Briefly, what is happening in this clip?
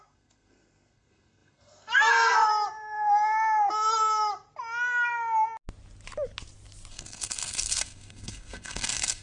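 Domestic cat meowing in a series of drawn-out calls that bend up and down in pitch, after a loud, steady, high squeal. Later comes a long spell of quick, crisp clicks.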